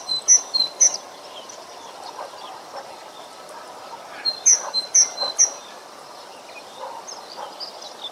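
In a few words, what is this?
bird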